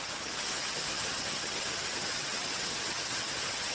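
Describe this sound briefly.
BPM-5 bi-propellant liquid rocket engine on a static test stand starting up.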